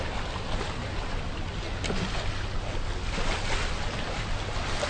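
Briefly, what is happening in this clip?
Steady wind and surf noise: choppy waves washing against wooden pier pilings, with wind rumbling on the microphone.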